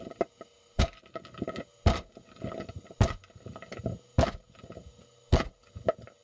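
A series of heavy knocks, six strong blows at a steady pace of about one a second, with lighter knocks between them, over a faint steady hum.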